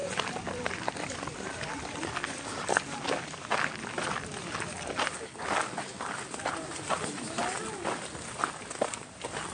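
Footsteps of a person walking outdoors, with indistinct voices of people talking in the background.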